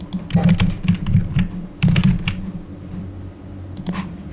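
Computer keyboard keys being tapped in short bursts of clicks, two main clusters with a few more taps near the end.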